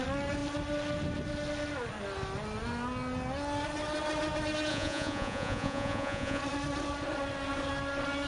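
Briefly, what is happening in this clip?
Brushless electric motor of an Aquacraft Hammer RC boat on a 3S LiPo, whining at high speed over the hiss of the hull on the water.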